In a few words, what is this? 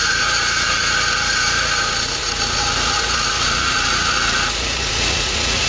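bench grinder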